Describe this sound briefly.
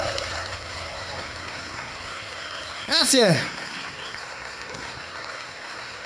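Audience applause, an even patter throughout.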